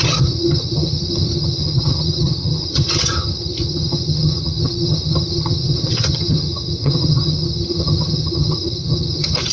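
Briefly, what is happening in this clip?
Small scattered clicks and scrapes of a soldering iron tip and tweezers working against a circuit board while desoldering, over a steady high hiss.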